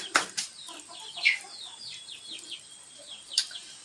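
A bird chirping: a run of short, falling chirps, with a few sharp clicks near the start and one more near the end.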